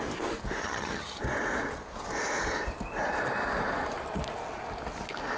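A person breathing hard with effort, one heavy breath about every second, with a few light clicks in between.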